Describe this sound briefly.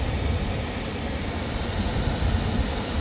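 Hyundai Sonata's climate-control blower fan running hard, a steady rush of air with a low rumble underneath.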